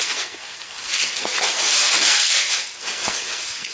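Handling and movement noise from a handheld camera being carried: a hissy rustling that swells and fades, with a few light taps.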